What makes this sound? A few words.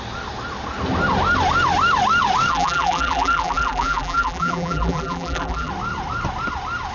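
siren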